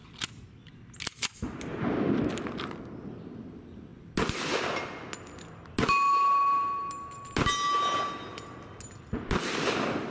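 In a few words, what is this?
pistol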